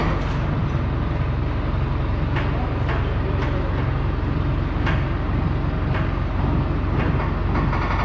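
Diesel farm tractor engine running steadily, with a few light knocks along the way. About seven and a half seconds in its note rises and fills out as the engine speeds up.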